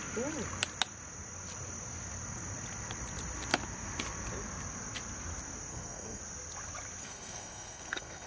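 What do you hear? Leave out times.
A steady, high-pitched drone of insects, with water sloshing and splashing as someone wades through shallow river water.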